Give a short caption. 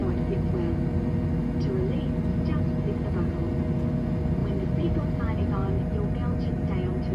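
Jet airliner cabin noise during taxi: a steady drone of engines and air conditioning with constant hum tones, and indistinct voices talking over it.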